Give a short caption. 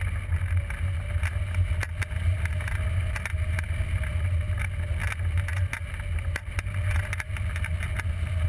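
Airflow buffeting the microphone of a glider-mounted camera during hang glider flight: a loud, steady low rumble with frequent crackles, and a faint steady tone underneath.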